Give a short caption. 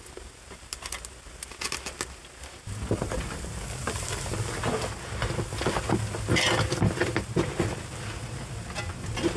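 Hands-on fire lighting.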